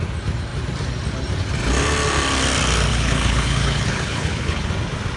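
Small motorcycle engine idling with a steady low putter. About two seconds in, a passing scooter comes close and the sound swells for a second or so, then eases back.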